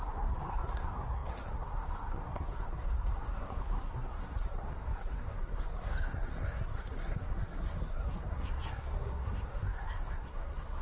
Poznan, Jana III Sobieskiego housing estate - building 21
(binaural) evening wander around vast housing estate. in front of building 21. it's warm. people sit on benches and echos of their conversations reverberate off the sides of high buildings. different sounds can be heard form the myriad of windows. coughs, groans, laughs, talks, radios. passing by a broken intercom. at the end of the recording i'm crossing a street and walk into a fright train that passes about two meters in front of me. (sony d50 + luhd pm01bin)